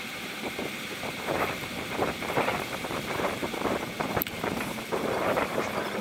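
Wind rushing over the microphone of a camera on a moving bicycle, with irregular light rattling as the bike rolls along the track.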